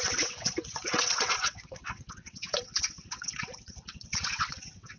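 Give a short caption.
Water splashing and sloshing in a pot as live fish are dropped in from a cast net and thrash, with hands stirring the water. The splashes come in irregular bursts with short pauses.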